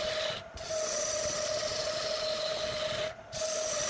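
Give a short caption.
Wood lathe running with a steady motor hum while a hand-held turning chisel scrapes and cuts into the spinning log blank. The hiss of the cut slides down in pitch within each pass.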